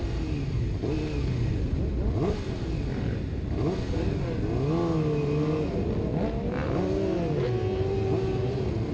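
Several sport-bike engines revving and changing gear in a group ride, their pitches rising and falling and overlapping, over the rider's own engine and a steady low wind rumble on the helmet camera.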